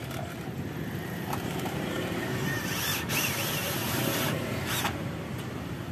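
Cordless drill driving screws into an aluminium sliding-door frame, short whirs and a few sharp clicks around the middle, over a steady low rumble.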